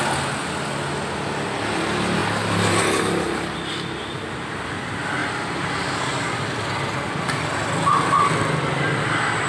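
Background road traffic with a motor vehicle engine running steadily; it swells briefly about one and a half to two and a half seconds in.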